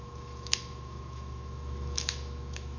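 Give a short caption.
Metal finger linkages of a hand-built mechanical hand attachment clicking as the fingers are opened and closed by wrist motion: a few sharp, irregularly spaced clicks over a steady low hum.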